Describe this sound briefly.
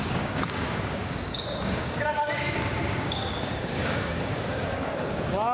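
Basketball game sounds in a gym: the ball bouncing on a hardwood court, with many short, high squeaks from sneakers on the floor and players calling out to each other, all with the echo of a large hall.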